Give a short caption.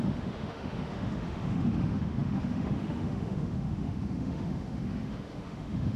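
Steady low rumble of wind on the microphone mixed with the noise of vehicles driving slowly past through a parking lot.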